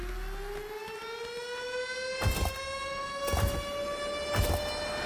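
A siren-like tone that starts suddenly and slowly rises in pitch throughout, with three deep thumps about a second apart in its second half.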